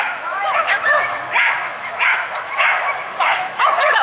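A dog barking repeatedly, about six sharp barks, roughly one every half second.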